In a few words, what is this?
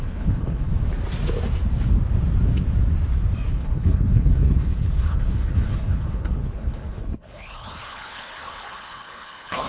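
power tools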